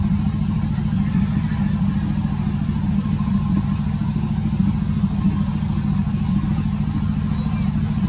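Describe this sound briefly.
An engine running steadily with a low, unchanging hum and no revving.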